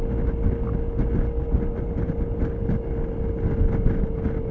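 Suzuki Burgman scooter cruising at highway speed: a steady drone from the engine and road, with a constant mid-pitched tone, under wind rumbling on the microphone.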